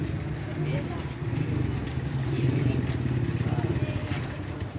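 A motorcycle engine idling steadily with a low, rapidly pulsing hum, with voices of people around it.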